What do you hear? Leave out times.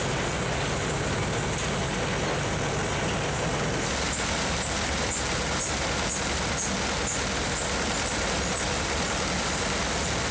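BlueMAC fines clean-up plant running: a steady mechanical rumble of conveyors and screens, with a dense, gravelly clatter of trommel fines travelling over them.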